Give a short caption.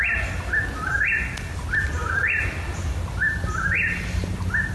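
Eastern whip-poor-will singing.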